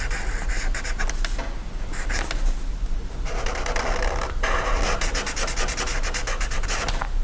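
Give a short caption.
Felt-tip Sharpie marker scratching across paper in quick strokes while filling in a solid black area, with a few short pauses.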